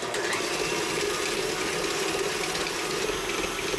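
KitchenAid tilt-head stand mixer switched on and running steadily, its flat beater creaming shortening and sugar in the stainless steel bowl.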